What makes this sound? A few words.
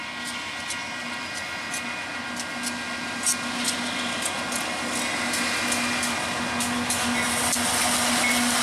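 freight train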